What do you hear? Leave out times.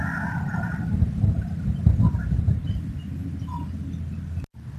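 Outdoor ambience: a low steady rumble with a few faint bird chirps.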